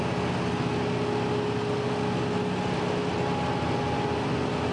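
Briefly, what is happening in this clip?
Lockheed Super Constellation's four Wright R-3350 radial piston engines and propellers droning steadily, heard inside the passenger cabin in flight.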